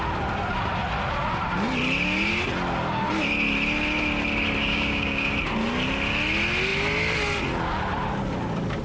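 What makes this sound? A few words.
drift car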